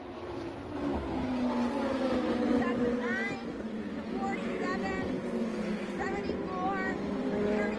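Midget race car engines running at racing speed on a paved oval, cars coming through the turn. One engine note drops in pitch as a car goes by about a second or two in.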